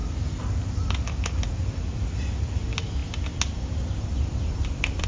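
Gray squirrel gnawing hard dried corn kernels off the cob: sharp, irregular crunches in small clusters of two or three, over a steady low rumble.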